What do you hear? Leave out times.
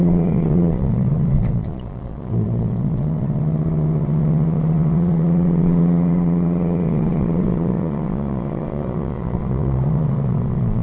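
Ford Mustang GT's V8 engine driving the car along.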